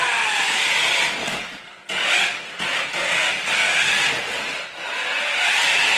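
Remote-control toy car's small electric motor whirring and its tyres running over a hardwood floor, driven in spurts: it stops briefly about two seconds in, then starts again.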